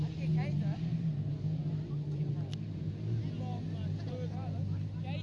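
Autocross race car engines running steadily as small hatchbacks lap a dirt track, a continuous drone with a small shift in pitch about three and a half seconds in. Faint voices sound over it, and there is a single click about halfway through.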